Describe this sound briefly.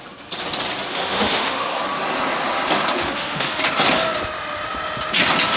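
Automated side-loader garbage truck running its hydraulic lifting arm.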